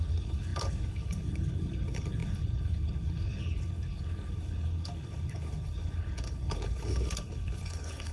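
Steady low wind rumble on the microphone with faint trickling water, and a few sharp clicks: one about half a second in, two more near the end.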